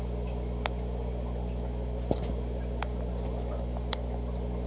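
Steady low electrical hum of running aquarium pumps and filters, with a faint wash of bubbling. Four faint, sharp clicks are scattered through it.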